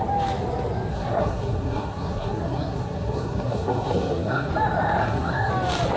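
Outdoor ambience with a steady low rumble and birds calling, including a longer pitched call about four seconds in. Two sharp knocks stand out, about a second in and near the end, the second the louder.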